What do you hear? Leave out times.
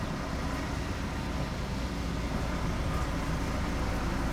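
Heavy truck driving slowly, engine running with road noise, heard from inside the cab.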